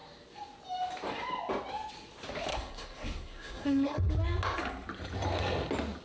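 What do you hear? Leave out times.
Kitchen sounds.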